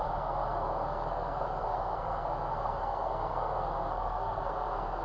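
Light aircraft's engine and propeller droning steadily in cruise flight, heard inside the cockpit.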